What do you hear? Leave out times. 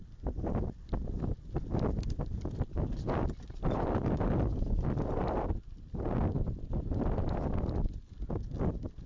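A mountain bike descending a rough grassy dirt trail: the frame and camera mount rattle and knock irregularly over bumps, with the tyres rumbling on the ground.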